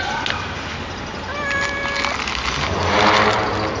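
A long-haired cat meowing, with a louder meow about three seconds in. There is a sharp plastic click about half a second in.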